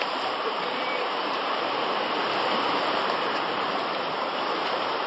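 Steady wash of sea waves on a rocky shore: an even hiss of water with no separate splashes standing out.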